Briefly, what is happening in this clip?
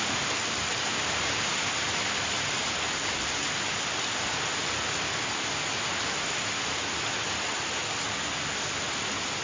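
Steady rain falling, an even hiss of drops throughout.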